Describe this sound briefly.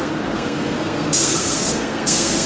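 Compressed-air spray gun hissing as it lays down a first coat of paint.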